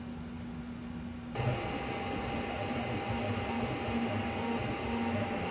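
3D printer printing: stepper motors giving short steady tones that switch on and off and change pitch over a steady hiss. The sound gets abruptly louder about one and a half seconds in.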